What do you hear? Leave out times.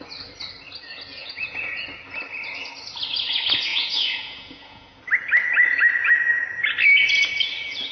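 Several birds singing and calling in a forest-birdsong recording.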